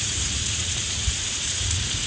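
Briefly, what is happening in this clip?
Pork slices sizzling as they fry on a hot flat stone over a wood fire: a steady, faint hiss with occasional pops.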